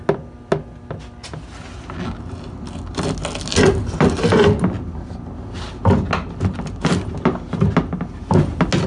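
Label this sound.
hand tools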